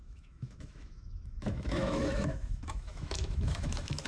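Cardboard box being opened by hand: a long rasping scrape of cardboard about two seconds in, then a run of knocks and taps as the flaps are pulled open and the contents are handled.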